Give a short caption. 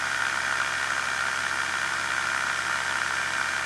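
Challenger II ultralight's pusher engine and propeller running steadily in flight.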